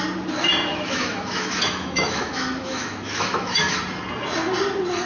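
Dishes and cutlery clinking in a kitchen, with a few sharp ringing clinks: one near the start, one about two seconds in and one near four seconds.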